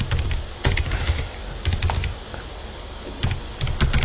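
A few scattered keystrokes on a computer keyboard, faint and unhurried.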